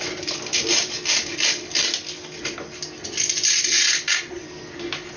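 Utility knife blade scraping and cutting through the thin lattice infill of a broken 3D-printed ABS part: a run of short, irregular, crackly scraping strokes that die down about four seconds in.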